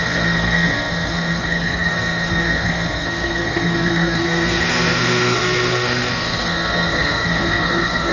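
CNC router traversing its spindle carriage across the table: the stepper motors hum in steady tones that shift pitch in steps as the moves change, over a steady high-pitched whine.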